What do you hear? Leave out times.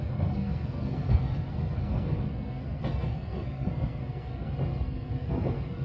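Seibu 4000 series electric train running, heard from inside the car: a steady low rumble and hum from the motors and wheels, with occasional clicks and knocks from the wheels on the track.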